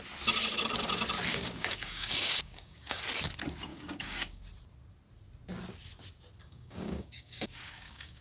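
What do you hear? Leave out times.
Small hand-held sharpening stone rubbed back and forth on the carbon-steel blade of a yanagiba sashimi knife, in irregular runs of strokes with pauses.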